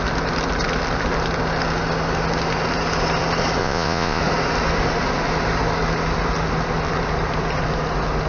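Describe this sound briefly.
A Jeep driving on a wet road in the rain, heard from inside the cab: a steady engine hum under an even wash of tyre and rain noise.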